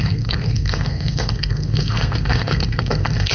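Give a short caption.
Two-and-a-half-week-old Rottweiler puppies eating raw ground meat: a steady run of wet smacking, clicking and tearing mouth sounds.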